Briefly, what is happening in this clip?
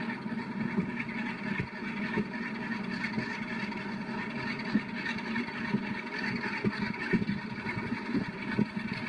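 Diesel locomotive engine of Class 45 'Peak' 45060, a Sulzer twin-bank twelve-cylinder, running under power with a steady drone, heard from a train window along with rushing air and track noise. The sound is played back through laptop speakers.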